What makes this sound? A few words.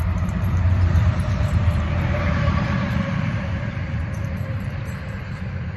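vehicle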